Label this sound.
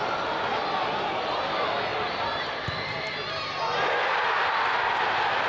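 crowd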